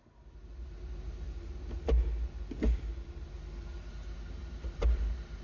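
Handling noise as the camera is moved through a small truck's cab: a low rumble with two sharp knocks about three seconds apart and a lighter knock between them.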